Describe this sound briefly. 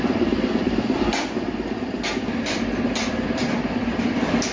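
Rotary sheet-metal beading machine running while the edge of a stainless steel stove top is fed through its rollers.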